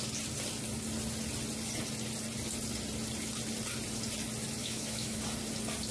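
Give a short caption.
Steady low hum under an even hiss.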